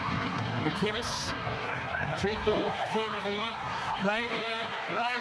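Rugby league TV broadcast playing at a lower volume: a commentator talking over steady crowd noise from the stadium.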